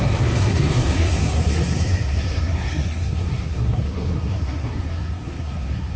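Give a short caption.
Freight train passing close by.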